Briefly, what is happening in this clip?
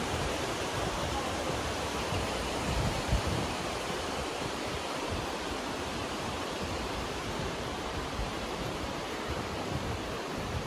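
Aare river rushing through its gorge: a steady, even noise of fast-flowing water, with an uneven low rumble underneath.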